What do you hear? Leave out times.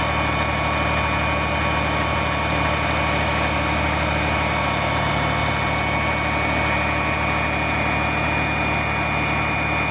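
Caterpillar C13 six-cylinder diesel engine of a Freightliner M2 truck running steadily at idle.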